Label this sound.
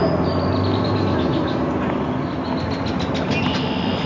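traffic ambience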